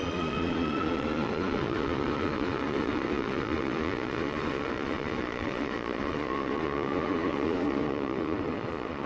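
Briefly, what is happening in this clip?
Euskotren CAF electric trains in an underground station. The first pulls away with a rising electric motor whine over a steady rumble.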